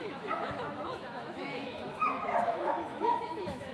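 A dog barking and whining over the chatter of people talking.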